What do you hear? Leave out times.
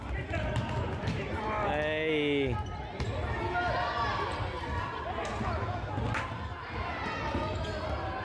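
A futsal ball being kicked and bouncing on a wooden sports-hall floor, the thumps echoing in the large hall, under a murmur of spectators' voices.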